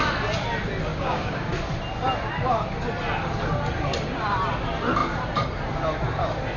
Ln., Sec., Yanping N. Rd., Datong Dist., Taipei City - Traditional markets
Datong District, Taipei City, Taiwan, 4 November 2012